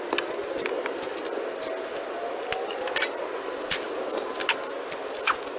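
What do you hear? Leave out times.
A few scattered sharp knocks and clicks of wood against wood.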